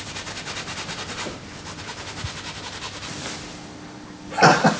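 A man's hands and jacket: a quick run of rustling strokes, then two loud sharp slaps about half a second apart near the end.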